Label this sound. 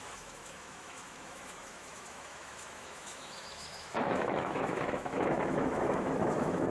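thunder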